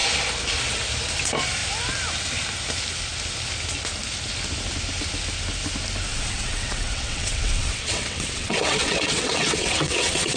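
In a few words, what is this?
sizzling sauce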